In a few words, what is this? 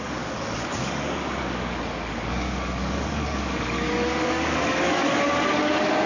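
car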